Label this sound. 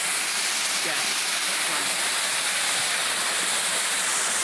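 rushing water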